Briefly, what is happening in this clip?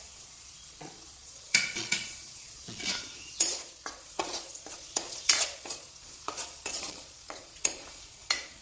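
Sliced onions frying in oil in a pan, sizzling steadily.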